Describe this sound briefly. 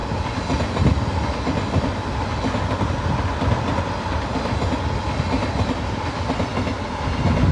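Bicycle riding at speed: wind buffeting the microphone and the tyres rumbling on the forest track, with a steady whirring hum.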